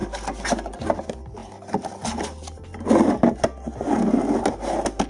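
Hard plastic VCR video cassette storage box being handled: clicks and knocks of the box and its clear lid, with rubbing and scraping of plastic and paper against cardboard, longer scrapes about three and four seconds in.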